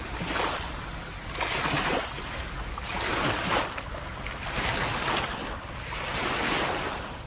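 Small sea waves lapping and washing up onto a sandy beach, swelling and receding about five times, one wash every second and a half or so.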